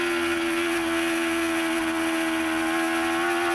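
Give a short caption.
2005 Yamaha R6's inline-four engine running at high revs through a long corner, its pitch sagging slowly.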